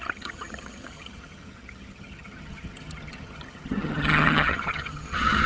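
Scuba diver breathing through a regulator underwater, muffled through the camera housing. Faint crackling bubbles at the start, a rush of exhaled bubbles about three and a half seconds in, then a steady regulator hiss near the end.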